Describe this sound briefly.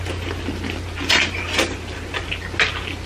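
Close-up eating sounds of corn on the cob being bitten and chewed: several sharp, wet clicks at irregular intervals, over a steady low hum.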